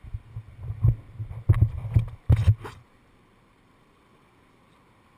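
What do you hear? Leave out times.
Rushing whitewater of a creek rapid as a kayak runs it, a steady noise that slowly grows louder as the boat heads down the rapid.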